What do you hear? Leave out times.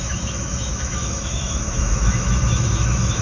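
A steady high-pitched insect chorus.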